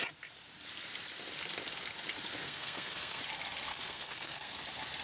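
Rebuilt Chicago steam injector on a live-steam model boiler being started: a loud hiss of steam blowing out drops away sharply under half a second in, leaving a steadier, quieter gushing hiss as the injector works and water goes into the boiler.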